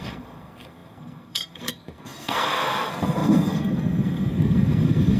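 Propane gas forge being lit: a few sharp clicks, then the burner catches suddenly about two and a half seconds in and settles into a steady, low rushing roar.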